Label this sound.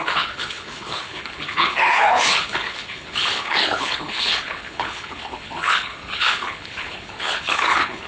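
dog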